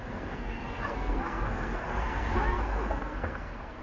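City street ambience at a busy intersection: a steady low rumble of car traffic passing, with the indistinct chatter of pedestrians and a few short rising calls or voices about halfway through.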